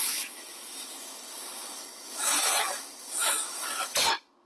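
Compressed air hissing from an air hose pressurizing the crankcase of a 1968 Moto Guzzi V7 700 engine to find where it leaks, in several loud blasts over a steady hiss. A sharper blast comes near the end, then the hiss cuts off.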